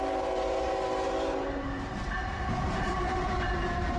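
A CSX freight diesel locomotive's multi-chime air horn holding a chord that cuts off about two seconds in, over the low rumble of the locomotive as it rolls past close by.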